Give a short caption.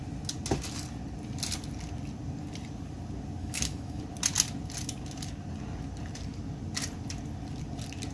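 Marinated chicken wings being laid one by one into a foil-lined, oiled baking pan: soft wet handling sounds and scattered light taps.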